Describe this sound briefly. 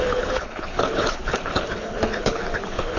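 Razor MX650 electric pit bike with a 72 V MY1020 motor kit riding a bumpy dirt single track.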